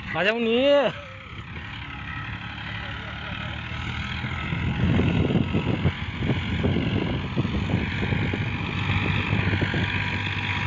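Farmtrac Champion tractor's diesel engine running under load while pulling a seven-foot cultivator through dry soil. It swells louder from about three and a half seconds in as the tractor comes closer. A brief voice is heard about half a second in.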